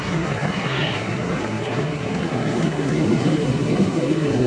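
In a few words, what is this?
race car engine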